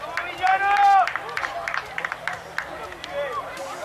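Field sound from a rugby pitch: a player's voice gives one long, loud shout about a second in, with a shorter call later. Scattered sharp clicks run through it.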